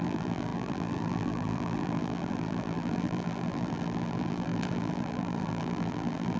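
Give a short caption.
JCB backhoe loader's diesel engine running steadily.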